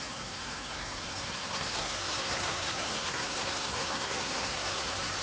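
Thick potato curry simmering and bubbling in a steel pot, a steady soft hiss with fine crackle.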